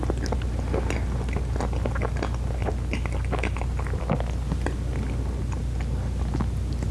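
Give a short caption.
Close-miked eating sounds.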